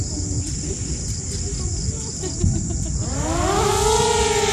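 Small quadcopter drone's motors spinning up about three seconds in: a whine that rises in pitch, then holds a steady pitch as the propellers settle at idle. A single thump comes just before it, over a steady low rumble of wind.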